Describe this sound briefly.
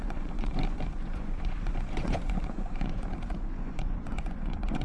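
Specialized Stumpjumper Evo mountain bike riding a dirt trail, heard from a handlebar-mounted camera: steady wind rumble on the microphone with tyre noise and frequent clicks and rattles from the bike.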